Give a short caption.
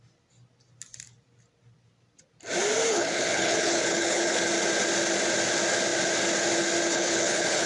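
Hair dryer blowing.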